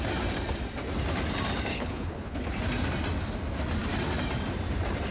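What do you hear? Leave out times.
Double-stack intermodal freight cars rolling past at close range. A steady rumble of steel wheels on rail is broken by regular clickety-clack as the wheelsets cross the track.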